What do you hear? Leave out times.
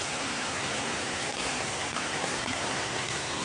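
Steady rain falling on shallow standing water and wet ground, a constant hiss with many individual drops hitting sharply.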